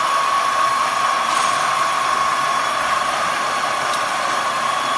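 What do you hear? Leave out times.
SHW UF 1 universal tool milling machine running under power: a steady mechanical hum with a constant high-pitched whine over it.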